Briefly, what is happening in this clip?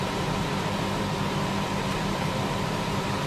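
Steady mechanical hum and hiss of a running machine.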